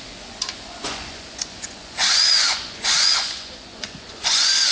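Cordless drill triggered in three short bursts, its motor whining up and falling back each time, as the bit is swapped for a screwdriver bit and the chuck run tight. A few light clicks come before the bursts.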